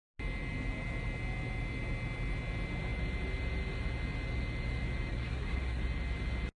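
Factory machinery running loudly and steadily with a high steady whine, then cutting off suddenly near the end, followed by one short burst. A few quick taps come in the first half-second, before a brief gap.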